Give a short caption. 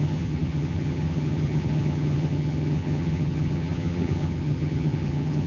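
Steady engine and road noise of a car driving, heard from inside the cabin.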